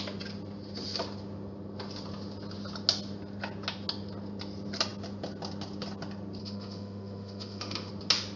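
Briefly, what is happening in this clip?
Bacon and salami frying in a steel pot.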